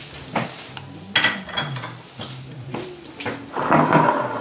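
Metal fork clinking against a glass jar of artichoke hearts, a few sharp clinks, one with a short ring. A louder glass knock near the end as the jar is moved on the stone countertop.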